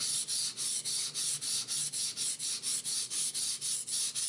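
Moritaka mini nakiri's blue steel edge stroked back and forth on a wet 320 grit Nubatama Bamboo waterstone: a strong abrasive scrape repeating evenly, about four strokes a second.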